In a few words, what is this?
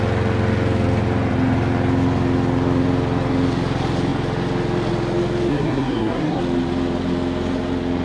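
lawn mower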